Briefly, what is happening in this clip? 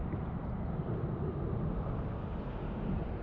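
Steady low wind noise buffeting the microphone, with no distinct events.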